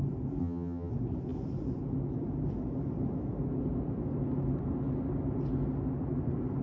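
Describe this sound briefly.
Steady low rumble and hum on a metro platform as a rubber-tyred Montreal Metro Azur train approaches.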